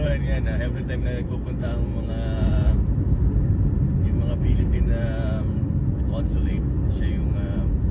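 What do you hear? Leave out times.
Steady low road and engine rumble inside a moving car's cabin.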